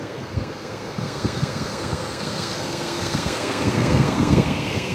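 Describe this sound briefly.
Wind buffeting the microphone in gusts.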